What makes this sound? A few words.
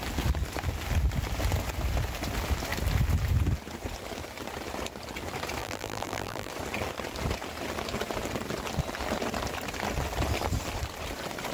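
rain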